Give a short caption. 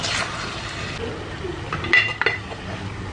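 Cooking utensils knocking and scraping against pots and dishes: a few separate clinks and scrapes.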